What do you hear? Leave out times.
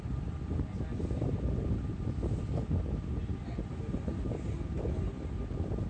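Loud, fluttering rumble of moving air buffeting the microphone, with a faint steady hum above it.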